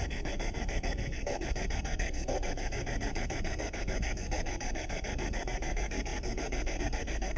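Steady, dense rasping noise with a fast even pulse running through it; no single event stands out.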